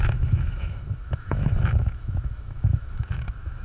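Wind buffeting an action camera's microphone as a low, uneven rumble, with a few short knocks from the camera being handled.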